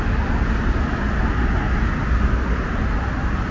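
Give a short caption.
Steady city road traffic: cars passing on a multi-lane road beside the path, an even rush of tyre and engine noise with a low rumble.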